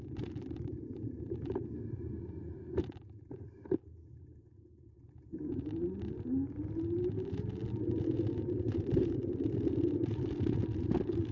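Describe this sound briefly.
Electric bike riding along an asphalt path: a steady low rumble of wind on the handlebar-mounted microphone and tyre noise.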